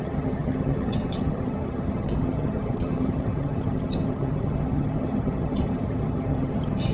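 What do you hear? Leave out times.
Computer mouse clicking: about fifteen sharp, irregular clicks, some in quick pairs, over near silence with a faint steady low hum.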